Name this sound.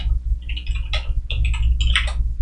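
computer keyboard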